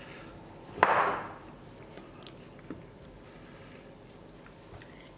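Soft handling of raw chicken breast being pressed into a plate of seasoned flour, with one sharp thump about a second in and a few faint clicks after it.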